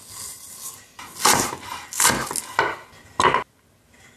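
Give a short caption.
Kitchen knife chopping scallions on a wooden cutting board.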